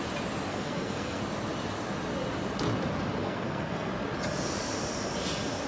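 Queensland Rail SMU 220 electric suburban train at the platform, with a steady running hum. A single thud about three seconds in as the doors shut, then high-pitched whining tones from about four seconds as the train starts to move off.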